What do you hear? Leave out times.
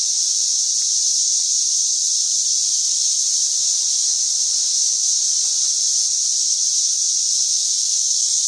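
Chorus of 13-year periodical cicadas (Brood XIX) massed in the trees: a loud, steady, high-pitched drone that holds without a break.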